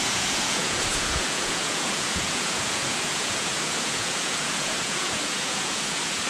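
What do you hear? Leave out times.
Steady rush of a waterfall cascade.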